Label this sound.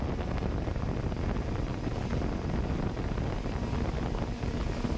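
drone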